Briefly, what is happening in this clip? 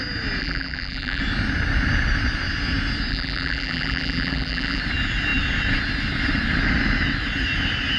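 Zip-line trolley pulleys running along the steel cable: a steady whine with wind rushing over the microphone.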